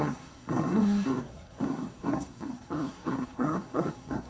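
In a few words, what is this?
dog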